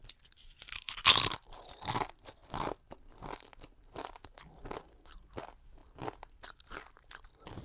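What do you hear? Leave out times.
Crunching and chewing of crisp cassava chips close to the microphone, a steady run of small crackles broken by a few much louder crunches spread through.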